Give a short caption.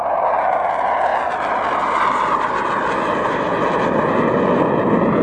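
Military jet making a low fly-by.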